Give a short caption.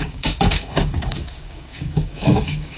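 Irregular small clicks and light knocks of hard plastic being handled: the airbag module's wiring connector being plugged in and the module being fitted back against the steering wheel.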